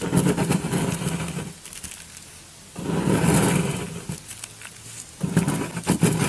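Knife blade shaving a scored block of dry soap, with the flakes crumbling off in a dry scraping crunch. There are three strokes, and the last one breaks up into sharp cracks, with a loud snap near the end.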